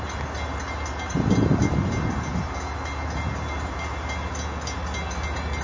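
Distant approaching train: a steady low rumble, with a louder, rougher swell of low noise from about one and a half seconds in to two and a half seconds in.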